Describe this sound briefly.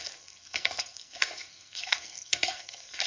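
Raw chicken pieces being squeezed and turned by hand with black pepper in a bowl, making irregular wet squelching and slapping sounds.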